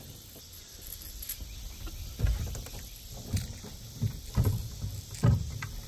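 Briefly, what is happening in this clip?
Irregular knocks and thumps in a fishing boat as the landing net holding the catch is swung aboard and handled.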